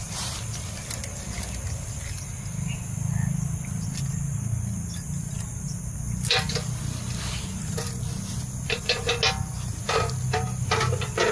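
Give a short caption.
Insects chirring in a steady high-pitched drone.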